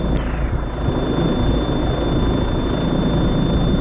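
Steady engine drone and road noise heard inside the cab of a long-haul truck on the move, with a thin steady high whine over it.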